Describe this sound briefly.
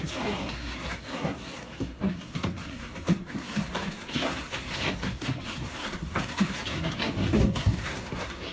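Dogs scuffling on a newspaper-lined floor right at the microphone: paper crinkling under scrabbling paws, with fur rubbing against the phone. The rustles and knocks come in an irregular, continuous jumble.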